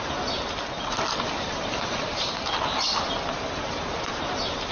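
A cat crunching dry kibble: short crunches every second or so, with two sharp clicks, one just after the start and one near the end.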